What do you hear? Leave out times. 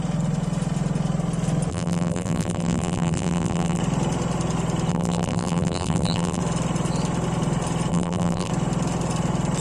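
A 3 kW portable generator's engine running steadily at constant speed.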